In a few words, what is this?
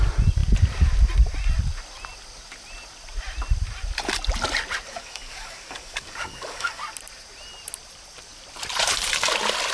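bird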